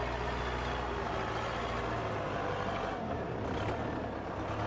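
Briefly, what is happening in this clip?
Diesel engine of a 1974 Case backhoe running while it plows snow.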